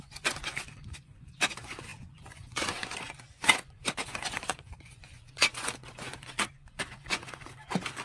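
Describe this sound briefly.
Plastic phone back covers and metal-and-plastic mid-frames clacking and clicking against one another in irregular handfuls as they are shuffled through, with some brief rustling.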